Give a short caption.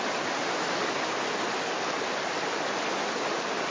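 Glacier-fed creek rushing over rocks in whitewater rapids: a loud, steady rush of water.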